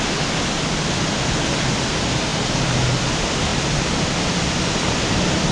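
Horsetail Falls, a tall narrow waterfall, rushing steadily: an even roar of falling water. A single brief low thump sounds just before the end.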